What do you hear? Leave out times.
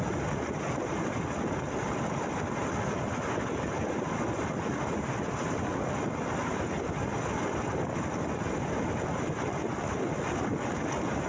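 Steady wind rushing over the microphone of a moving motorcycle, with the bike's engine and road noise underneath.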